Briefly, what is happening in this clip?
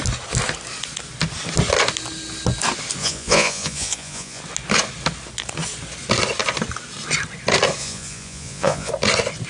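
Hands kneading and pressing kinetic sand on a tabletop: soft scattered rustles and crumbles with irregular light knocks.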